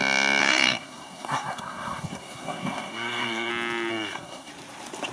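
Cows mooing twice: one call of about a second right at the start, then a second call a little over a second long about three seconds in.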